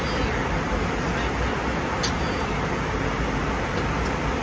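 Steady roar of an Airbus A320 in flight, engines and rushing air heard from inside the cabin at a window seat, with a couple of faint ticks.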